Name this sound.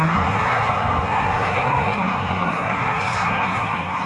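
engine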